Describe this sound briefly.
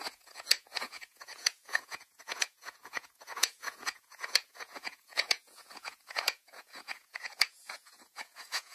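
Fingers tapping the lid of a small white ceramic salt dish.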